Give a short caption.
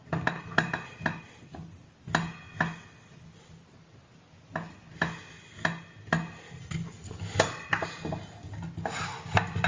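Irregular metallic clinks, taps and knocks of a screwdriver and screws against the sheet-steel chassis and circuit board of a variable frequency drive being taken apart.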